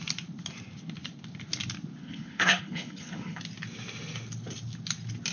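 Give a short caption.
Small plastic packet holding roof-rack lock keys crinkling and rustling in the hands.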